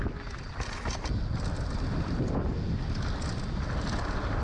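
Wind rushing over the camera microphone of a downhill mountain bike rider at speed, with the tyres rumbling on dry dirt and the bike rattling in short knocks.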